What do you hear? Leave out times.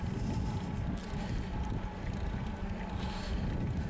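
Wind buffeting the microphone of a handlebar-mounted camera on a moving bicycle, over a steady rumble of tyres on a concrete path. A steady low hum runs under it.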